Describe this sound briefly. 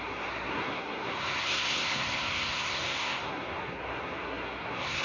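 Oxy-fuel cutting torch burning on steel plate: a steady flame hiss.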